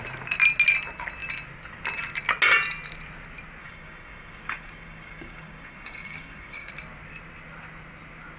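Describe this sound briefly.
Small crab shells cracking and snapping as they are broken apart by hand over a wooden mortar, with a metal spoon clinking in the bowl.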